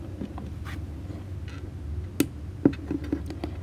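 Small plastic Lego pieces handled and pressed together on a tabletop: a few faint, short clicks, the sharpest a little past halfway and a quick cluster near the end, over very quiet room tone.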